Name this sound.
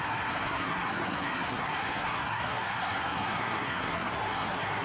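car traffic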